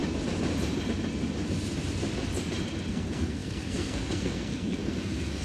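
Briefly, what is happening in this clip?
Freight train of covered hopper cars and tank cars rolling past.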